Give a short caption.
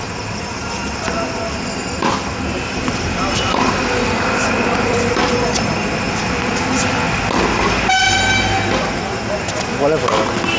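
Tennis ball struck by rackets and bouncing on a hard court.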